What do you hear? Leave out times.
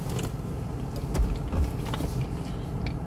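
Soft mouth clicks and wet smacking from a man working his mouth to bring up saliva for a spit test, over a steady low hum in a car cabin.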